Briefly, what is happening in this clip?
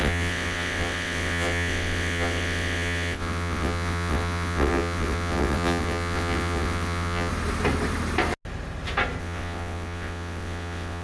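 Micro piling drill rig's engine running steadily while its spiral auger drills pile holes, with scattered knocks and rattles. The sound changes abruptly several times.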